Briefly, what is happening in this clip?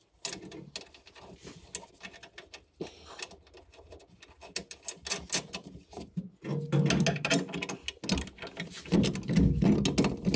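Light metallic clicks and rattles of nuts and washers being handled and threaded onto steel mounting bolts.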